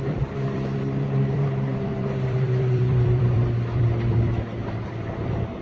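Small Suzuki outboard motor on a tin boat running at steady cruising speed, a low even hum over wind and water rush. It gets a little quieter about three quarters of the way through.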